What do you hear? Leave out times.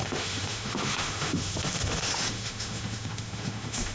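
Scattered light taps, knocks and rustles of handling as hands and camera move over a vinyl floor.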